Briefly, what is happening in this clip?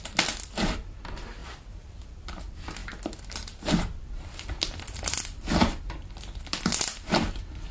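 Foamy PVA-glue slime being kneaded and squeezed by hand: irregular short sticky pops and crackles as air trapped in the slime is pressed out.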